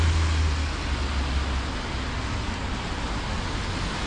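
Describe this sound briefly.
City street traffic: steady road noise of passing cars.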